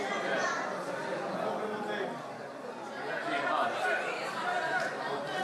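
Spectators' chatter: several voices talking at once close by, easing off briefly mid-way and then picking up again.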